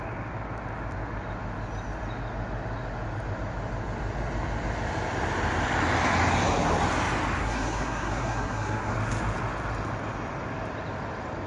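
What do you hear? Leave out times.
Class 60 diesel freight locomotive.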